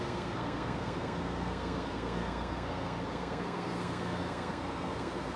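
São Paulo Metro Line 2 train running through the station with a steady, even rumble and hiss, and a faint hum over it.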